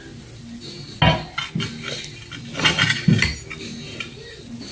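A white plastic spoon knocking and clinking against a drinking glass as a child stirs a thick glue-and-baking-soda slime mixture, in scattered strokes, the loudest a little over a second in and a quick cluster around the three-second mark.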